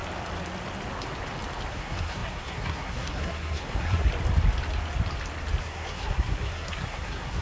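Garden fountain splashing, a steady patter of falling water, under a low rumble that swells about three and a half to four and a half seconds in.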